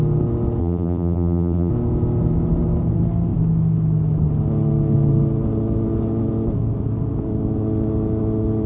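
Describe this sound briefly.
Yamaha MT-09 SP's inline-three engine through an open Akrapovic Carbon Racing-Line exhaust with the dB killer removed, pulling at steady revs on the road.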